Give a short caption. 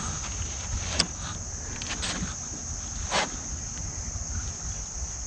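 A steady, high-pitched chorus of summer insects, unbroken throughout, with a few sharp knocks.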